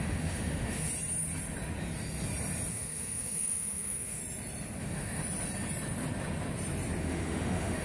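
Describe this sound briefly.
Freight cars of a long CSX manifest train rolling past close by: a steady rumble and clatter of steel wheels on the rails, with a thin high wheel squeal that comes and goes.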